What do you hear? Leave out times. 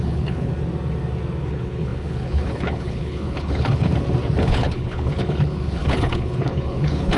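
Diesel engine of heavy earthmoving equipment running steadily.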